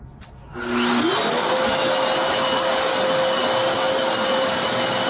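Long-reach drywall sander and its Festool dust extractor switching on about half a second in, the motor's whine rising as it spins up, then running steadily with a loud rushing hiss as the pad sands popcorn texture off the ceiling.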